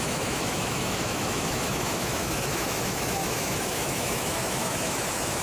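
Steady rush of water tumbling over rocks in the stream below a waterfall.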